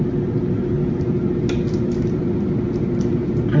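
Steady low room hum with a constant tone, and one faint click a little before halfway.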